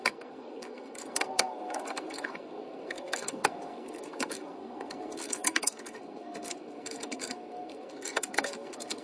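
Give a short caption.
Ratchet wrench clicking quickly and irregularly as a heated, rust-seized rear shock upper mounting bolt is worked out of the frame's welded nut, backed out a little and run back in a little.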